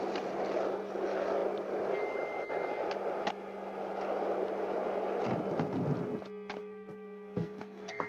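Skateboard wheels rolling over rough asphalt: a steady gritty rumble that fades out about six seconds in. A couple of sharp knocks follow near the end.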